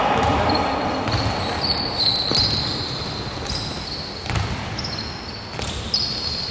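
A basketball bouncing on a hardwood gym floor, several irregularly spaced thumps, with short high squeaks of players' sneakers on the court.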